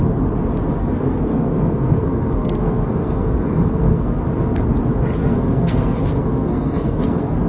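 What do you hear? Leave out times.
Passenger train running steadily at speed, heard from on board: a steady low running noise of the carriage on the rails, with a few faint clicks.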